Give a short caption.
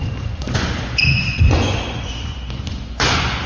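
Doubles badminton rally.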